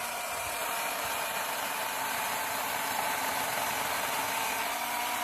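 Scotts 24-volt cordless electric chainsaw with a 12-inch bar running under load as its chain cuts through a small branch. The motor's pitch sits lower during the cut and rises again about four and a half seconds in as the load eases.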